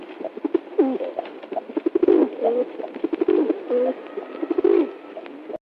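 Rock pigeon cooing: a run of low, rolling coos that breaks off abruptly about five and a half seconds in.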